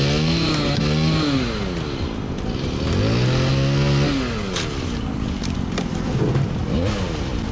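An engine revving up and easing off in repeated swells of a second or two each, the way a motor vehicle sounds when accelerating through its gears. There is one sharp tap about a second in.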